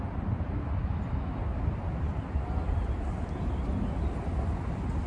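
Wind buffeting the microphone: a steady, uneven low rumble.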